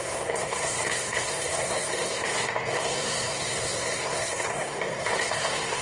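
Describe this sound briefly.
An old electric wire wheel running, its wire brush scouring a wheel rim clean: a steady harsh scraping hiss over the motor's hum.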